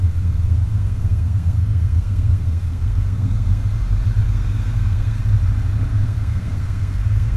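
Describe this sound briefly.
BMW 420 convertible driving with the top down.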